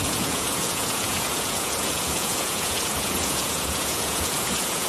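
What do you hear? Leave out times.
Steady rain falling.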